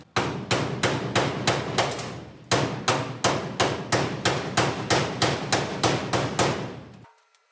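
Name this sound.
hammer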